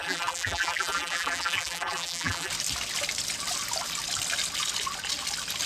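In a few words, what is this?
running water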